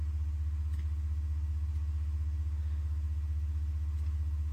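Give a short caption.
Steady low electrical hum, mains hum picked up by the recording chain.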